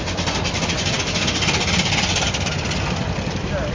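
Replica 1899 steam car's steam engine chuffing as the car drives along: a rapid, even train of exhaust beats over a steady hiss of steam.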